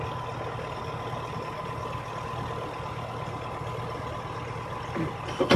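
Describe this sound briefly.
Heavy diesel engine running steadily at idle, with a few short knocks and clatters now and then.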